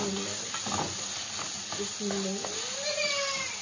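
Liver strips, onions and green peppers frying in oil in a pan, sizzling steadily while a wooden spoon stirs and scrapes through them in repeated strokes. A brief pitched sound rises and falls about three seconds in.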